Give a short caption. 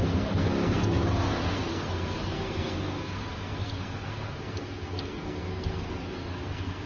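Off-road SUV's engine heard from inside the cabin, working under load as the vehicle pushes through flood water, with water splashing against the body.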